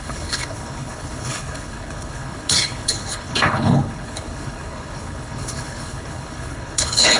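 A metal spoon knocking and scraping against a stainless steel pot while curry paste is stirred into boiling broth, with a steady low rumble from the boiling pot underneath. A few sharp clicks come about two and a half seconds in, a heavier knock just after, and a short scrape near the end.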